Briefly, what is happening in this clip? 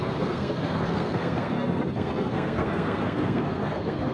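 Riding noise from a motorcycle at road speed: the engine running under a steady rush of wind on the microphone.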